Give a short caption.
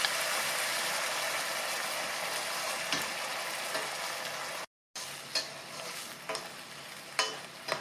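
Soy-sauce-and-water liquid sizzling and simmering down in a frying pan while dried acorn jelly strips and vegetables are stirred with a wooden spatula.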